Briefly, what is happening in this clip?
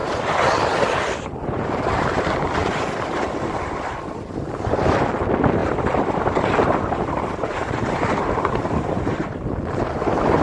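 Skis sliding and scraping on packed, groomed snow, a hiss that swells and fades with each turn, with wind rushing over the microphone.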